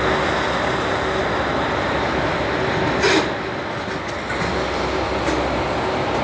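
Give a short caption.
A car ferry's engine and machinery running steadily while berthed, a dense rumbling noise with a faint steady hum.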